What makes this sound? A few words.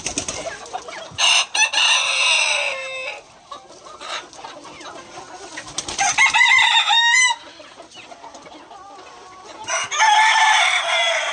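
rooster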